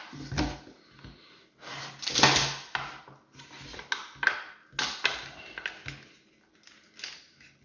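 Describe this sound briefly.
Military ration packaging being handled and torn open by hand.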